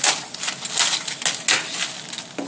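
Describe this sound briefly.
Kitchen knife cutting the tough core out of a quarter of raw green cabbage on a wooden cutting board.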